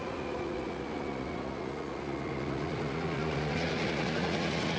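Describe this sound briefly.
Chiltern Railways Class 68 diesel-electric locomotive's engine running loud and steady. The engine tone slides down.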